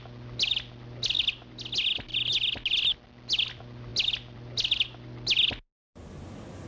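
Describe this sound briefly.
A bird calling.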